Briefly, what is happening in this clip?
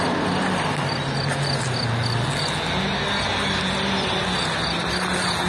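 Kawasaki Z750's inline-four with a Devil aftermarket exhaust idling quietly, its low note drifting slowly up and down. Over it, a cricket chirps steadily in quick, evenly spaced high ticks.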